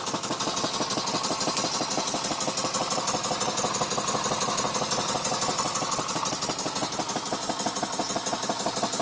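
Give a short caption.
Jensen #50 model steam engine running fast and steady, its exhaust beating in a rapid, even rhythm with a hiss of steam. It is running as it was before its timing and governor were adjusted.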